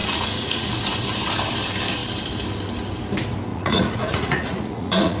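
Water poured in a steady stream into a pot of fried masala, splashing for about the first two seconds. Then a ladle stirs the mix, knocking twice against the side of the pot.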